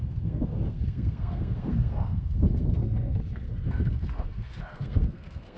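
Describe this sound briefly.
Strong wind buffeting the microphone in a steady low rumble on an open boat in rough water, with faint, indistinct voices in the background.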